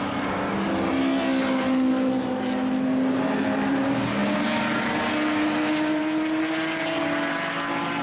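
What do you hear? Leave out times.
Historic racing cars running through a bend one after another, several engines heard at once, their pitch climbing under acceleration and dropping at the gear changes.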